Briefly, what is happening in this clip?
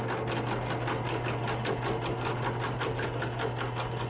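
Benchtop drill press running and drilling a hole through a metal tube held in a wooden block: a steady motor hum with a fast, regular ticking from the bit cutting.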